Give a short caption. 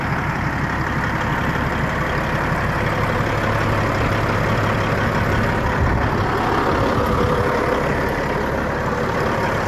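2000 Peterbilt 379 truck tractor's diesel engine idling steadily. It is heard first from outside beside the frame and exhaust.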